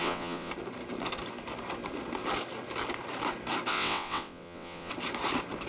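Wrapping paper being torn and crumpled off a present: a string of irregular rustling rips, the loudest about three and a half seconds in.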